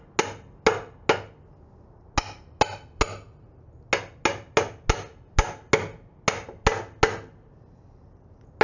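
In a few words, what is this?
hammer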